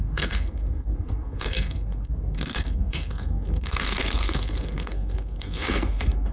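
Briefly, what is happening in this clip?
Slime being handled, in three parts. First a clay donut squeezed in the fingers gives short bursts of crackly squishing.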